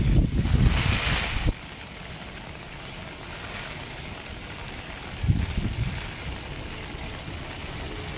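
Wind buffeting a phone's microphone over the hiss of heavy rain, loud at first and cutting off suddenly about one and a half seconds in. After that a steady, quieter hiss remains, with a single low thump about five and a half seconds in.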